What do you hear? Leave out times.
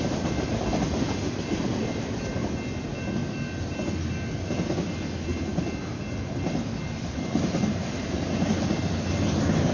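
BNSF double-stack intermodal freight train rolling past: a steady rumble of wheels on rail and rattling well cars, with a thin, steady high ringing tone over it.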